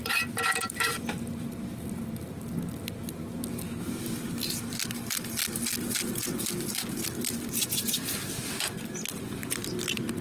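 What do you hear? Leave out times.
A metal cooking utensil scraping and clinking against a frying pan and an aluminium Trangia mess tin, in several runs of quick strokes, as scrambled egg is scraped into rice and stirred through it.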